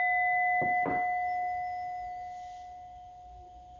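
Brass singing bowl ringing out after a single strike with a wooden mallet. Its clear low tone and higher overtones fade slowly, and two faint clicks come about a second in.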